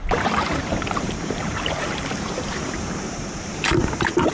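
Shallow rock-pool water sloshing faintly as a person moves through it, then several sharper, louder splashes about three and a half seconds in.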